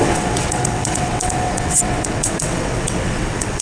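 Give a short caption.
Silica gel desiccant beads in a steel spoon popping after a few drops of water were added. The dry beads crack apart as they soak up the water.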